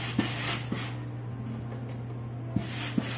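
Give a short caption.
Stiff, short-bristle brush scrubbing back and forth over UART sanded pastel paper.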